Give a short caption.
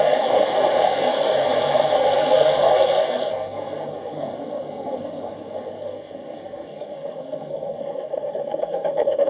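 Automatic tunnel car wash heard from inside the car.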